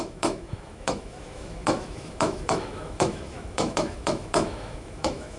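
Pen tapping and clicking against a writing board while short strokes are drawn, about a dozen sharp taps at an irregular pace.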